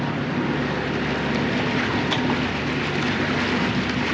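A boat engine running steadily, a low hum under a wash of wind and water noise.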